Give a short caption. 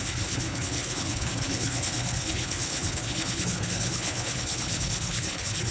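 Charcoal scratching and rubbing on drawing paper in quick, continuous back-and-forth shading strokes.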